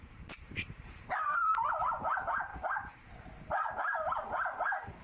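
Lhasa Apso yelping in two quick high-pitched runs of short notes, each lasting about a second and a half.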